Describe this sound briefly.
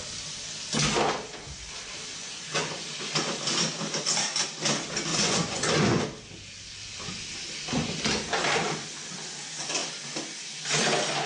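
Washing up at a stainless steel sink: a tap running steadily, with bouts of dishes, a wooden cutting board and cutlery clattering and knocking against the steel.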